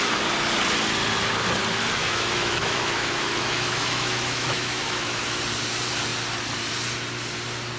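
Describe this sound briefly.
Toyota Hilux 3.0 D-4D diesel engine pulling hard as the truck climbs a muddy forest track, with tyres churning in the mud.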